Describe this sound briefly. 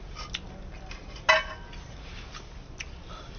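Hands eating from steel plates: scattered light clicks and taps of fingers and rice against the metal.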